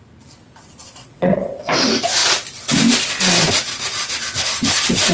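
Irregular rubbing and brushing strokes over gold leaf on a lamp's surface as the leaf is pressed and burnished down, starting about one and a half seconds in.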